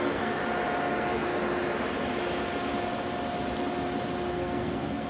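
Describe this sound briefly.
Engine of logging machinery running steadily out of sight in the woods at a constant pitch.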